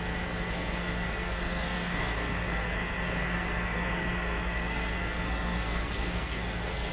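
Machinery running steadily: a constant low hum with a thin high whine above it, over even background noise.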